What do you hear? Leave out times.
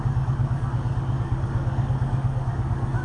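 Diesel engine of an AGCO DT200 pulling tractor running steadily at one speed, with an even rapid pulse and no revving, as it sits on the line before its pull.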